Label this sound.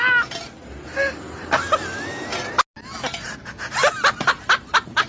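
laughter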